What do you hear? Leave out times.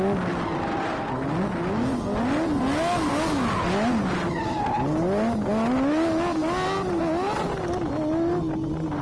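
Sport motorcycle engines revving hard, pitch rising and falling over and over as the throttle is worked during wheelies and tight turns.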